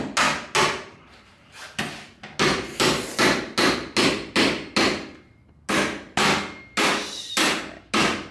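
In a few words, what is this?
hammer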